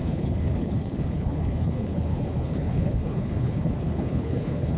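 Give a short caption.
Kobelco hydraulic excavators' diesel engines running as they work a demolition site: a steady low rumble, with a few faint clanks.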